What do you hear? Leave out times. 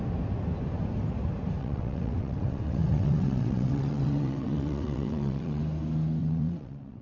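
Outdoor ambience of a small football ground, a steady noisy background.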